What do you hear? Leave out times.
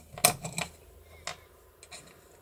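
Scattered light metallic clicks and taps as a small wire spring and parts are fitted inside an opened mortise latch lock's steel case.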